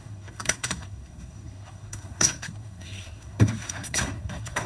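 Plastic clicks and knocks as the battery of an HP EliteBook 840 G3 laptop is disconnected and lifted out of the chassis: a handful of short sharp taps, the loudest about two and a half and three and a half seconds in.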